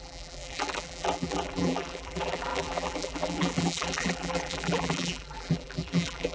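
Hurried footsteps and clatter on a wooden floor: a quick, irregular run of knocks and taps that thins out to a few scattered ones near the end.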